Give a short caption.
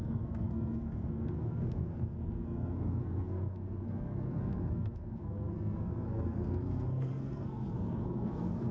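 Car engine and road noise heard from inside a moving car: a steady low rumble.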